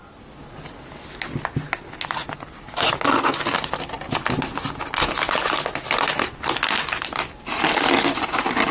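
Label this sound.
plastic bag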